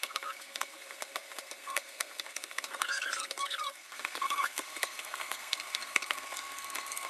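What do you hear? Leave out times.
Wooden spatula and plastic rice paddle scraping and clicking against a nonstick frying pan as garlic fried rice with egg is tossed, over a light sizzle, with a few short squeaks and a faint steady tone.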